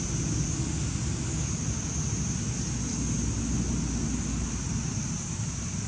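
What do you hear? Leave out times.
Wind buffeting the microphone outdoors, a steady low rumble, with a steady high hiss above it.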